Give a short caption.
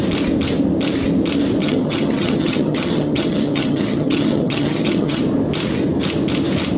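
Ariane 5 ECA rocket climbing under its solid boosters.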